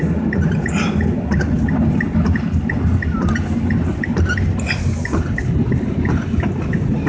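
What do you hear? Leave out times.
A car driving slowly through floodwater, heard from inside the cabin: a steady low rumble of engine and tyres with water swishing.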